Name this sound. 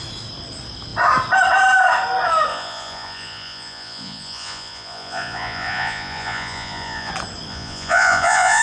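rooster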